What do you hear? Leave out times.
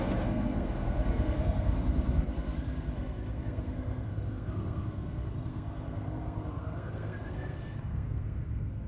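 Firefighting helicopter flying low past.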